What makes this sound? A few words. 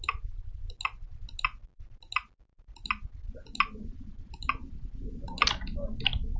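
computer mouse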